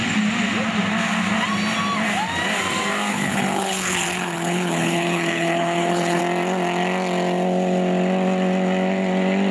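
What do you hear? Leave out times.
Rally car engines running at high revs as the cars pass along a dirt stage, heard across several cuts.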